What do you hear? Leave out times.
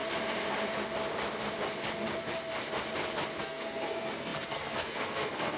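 Hakone Tozan Railway 2000-series electric train running through a tunnel, heard from the cab: wheels clicking rapidly over the rail with a steady high tone.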